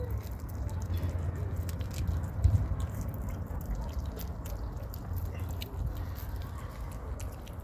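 Kittens eating dry kibble and wet cat food, with many small, irregular crunching and smacking clicks.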